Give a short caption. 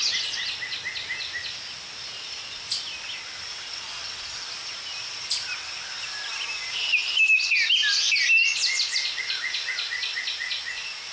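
Several songbirds singing over one another in repeated chirps and short trills.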